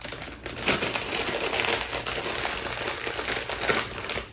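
Clear plastic bag crinkling steadily as it is handled and things are taken out of it, for about four seconds, stopping just before the end.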